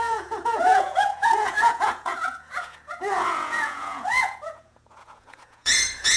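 A woman laughing hard and high-pitched in quick bursts, fading briefly about four and a half seconds in, then breaking into laughter again.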